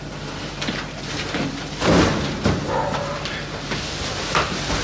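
Thumps and knocks as a mattress is moved through a doorway and set down: one sharp loud thump about two seconds in, a smaller knock just after it, and another knock near the end.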